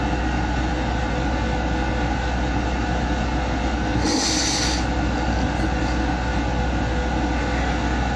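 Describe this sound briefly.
A woman crying quietly without words.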